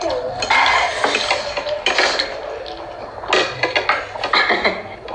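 Forks clinking and scraping against plates as people eat noodles, in short irregular bursts.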